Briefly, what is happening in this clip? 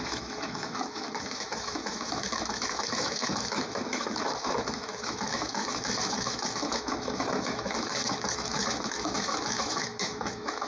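Stainless wire whisk beating chocolate cake batter in a plastic bowl as flour is mixed in. The wires make a rapid, steady clatter and scrape against the bowl.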